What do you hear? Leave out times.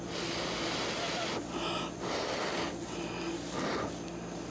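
Breath blown by mouth in puffs across wet acrylic paint on a canvas, pushing a small patch of white paint over the colours. There are three puffs.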